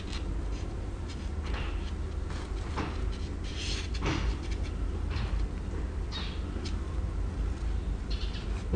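Fingers rubbing and pressing over a wet plaster coating on a foam brick-wall piece, giving short, irregular scraping swishes every second or so over a low steady hum.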